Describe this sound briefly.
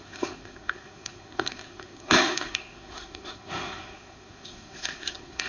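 Hard plastic toy cases clicking and knocking as they are handled.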